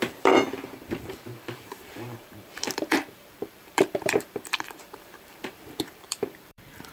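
Thick pink PVA-glue slime being stirred with a plastic spatula in a glass bowl: irregular wet squelches and sticky smacks, with small clicks of the spatula, the loudest about half a second and about two and a half seconds in. The slime is thickening as it takes up the borax activator.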